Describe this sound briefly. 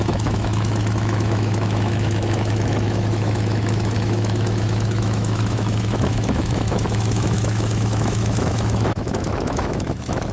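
The Packard Merlin V-12 of a 1945 P-51 Mustang running steadily at low taxi power, heard from inside the cockpit behind the spinning propeller.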